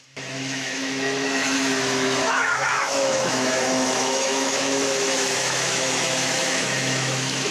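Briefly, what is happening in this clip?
Riding lawn mower engine running steadily, loud and even.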